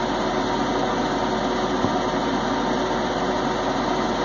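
Steady mechanical hum with a faint constant tone, like a running motor or fan; the hand-turned die on the plastic part makes no distinct sound above it.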